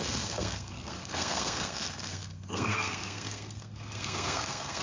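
Plastic wrapping crinkling and rustling in several bursts as a subwoofer is pulled out of it.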